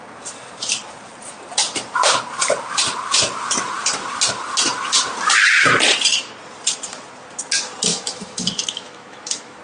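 Exercise equipment clattering: a run of quick clicks, about three or four a second for several seconds, ending in a loud clatter and heavy thud about five and a half seconds in, with a few scattered clicks after.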